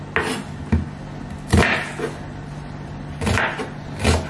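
Kitchen knife chopping an onion on a wooden chopping board: a few sharp, irregularly spaced knocks of the blade on the board.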